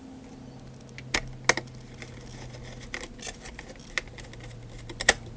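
Screwdriver driving a countersunk screw into the controller's metal chassis: small metallic clicks and ticks, the sharpest about one and a half seconds in, just before two seconds and near the end.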